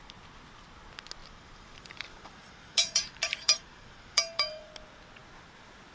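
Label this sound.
mug clink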